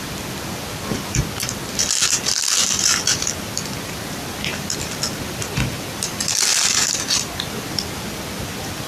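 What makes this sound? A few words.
plastic bag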